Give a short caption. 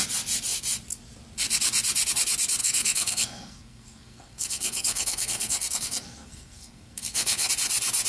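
Hand nail file rasping back and forth across artificial powder nails to shape them.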